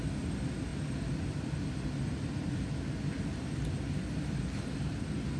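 Steady low rumble inside the passenger car of an EMU900 electric multiple unit commuter train, with no distinct events.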